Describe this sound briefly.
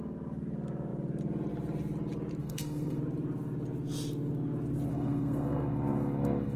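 An engine running steadily at idle.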